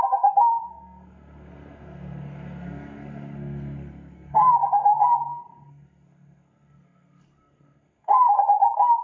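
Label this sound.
zebra dove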